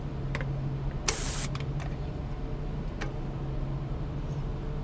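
A short, sharp blast of canned air hissing into the thermocouple welder's cavity for under half a second, about a second in, to flush it out. It is set among a few light clicks of handling over a steady low hum.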